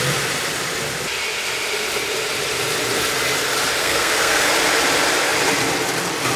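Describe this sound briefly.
HO-scale slot car trucks whirring along plastic slot track: small electric motors and gears running, the sound swelling and easing as the trucks pass, with a few sudden changes in level.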